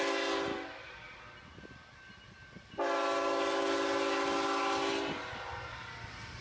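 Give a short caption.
Nathan Airchime K5HL five-chime locomotive horns on GE locomotives sounding a series of long blasts, one short blast and long blasts. One blast drops in pitch as the locomotive passes. The pattern is typical of the long-long-short-long grade-crossing signal.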